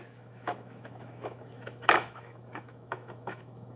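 Light clicks and knocks from the plastic coffee grind separator of a Breville Barista Express being lifted off its drip tray, with the loudest knock about two seconds in. A steady low hum runs underneath.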